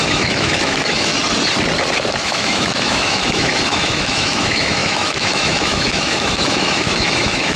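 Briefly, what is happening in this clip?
Mountain bike riding down a wet, muddy trail: a steady rush of tyre and wind noise with scattered clicks and rattles.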